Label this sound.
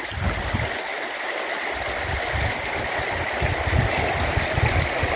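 stream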